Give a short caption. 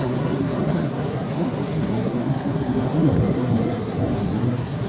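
Heavy rain pouring in a thunderstorm, with long low rolls of thunder swelling in and out.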